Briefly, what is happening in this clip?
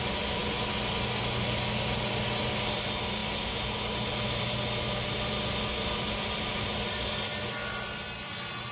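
Table saw running and ripping a board to width.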